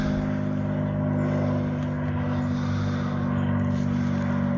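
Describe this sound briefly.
Steady low drone of an engine or motor running at constant speed, with no change in pitch.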